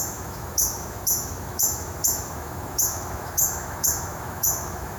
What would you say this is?
Soundscapes > Nature
Bird Chirps
I don't know what kind of bird this is, but it's outside my Ann Arbor apartment.